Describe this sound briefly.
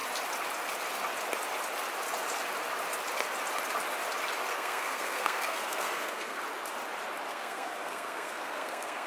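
Steady hiss of water: drips and trickles from ice-draped rock.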